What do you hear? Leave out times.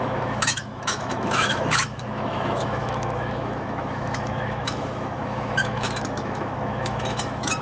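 Semi-trailer landing gear being cranked up by hand, the crank handle and leg gearing clicking and clanking irregularly. Under it is the steady hum of an idling diesel truck engine.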